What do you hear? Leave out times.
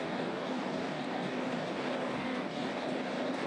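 Loud, steady roar of a fire engine's diesel engine and pump running at high revs to supply hose lines at a house fire, with a constant low hum.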